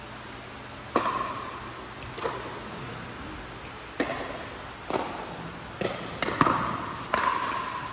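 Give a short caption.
Pickleball rally.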